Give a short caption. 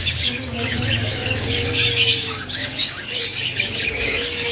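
A flock of budgerigars chattering and chirping continuously, many warbling calls overlapping.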